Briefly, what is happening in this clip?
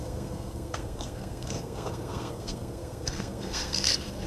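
Hand brace turning a spoon bit into a wooden board: a faint crunching scrape of the bit cutting wood.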